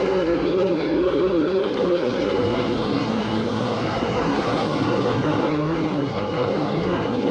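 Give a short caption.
1960s Formula One racing car engines running at high revs, with cars passing and their engine note dropping in pitch as they go by. The sound changes abruptly several times.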